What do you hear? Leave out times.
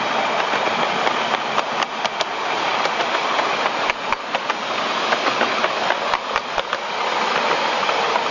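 Miniature railway train running along the track, heard from a riding car close behind the locomotive.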